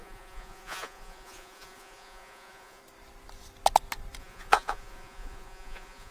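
A plastic 5-gallon bucket being upended and knocked over a wheelbarrow to empty out its soil. There is a short scrape about half a second in, a quick cluster of sharp knocks about three and a half seconds in, and two more knocks about four and a half seconds in.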